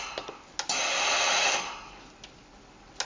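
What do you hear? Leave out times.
Pro Express steam iron giving four hissing bursts of steam, each starting with a sharp click, as it presses fusible interfacing onto a skirt waistband.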